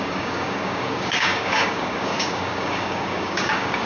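Black steel cabinet struts and frame parts clinking and knocking together as they are handled and set in place, about five sharp metallic knocks, the loudest near the end, over a steady low hum.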